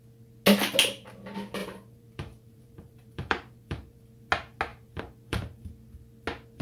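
Wooden slotted spatula stirring chopped chicken into broth and vegetables in a copper-coloured frying pan. There is a louder scraping burst about half a second in, then sharp knocks of the wood against the pan, about two a second.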